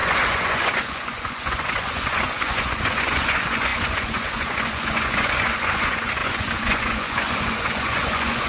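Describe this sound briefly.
Yamaha VX1100 personal watercraft's four-stroke engine running steadily at towing speed, mixed with the rush of its jet wake and spray.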